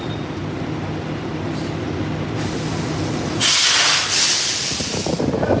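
A steady low mechanical hum. About three and a half seconds in, a loud hiss cuts in and lasts about a second and a half.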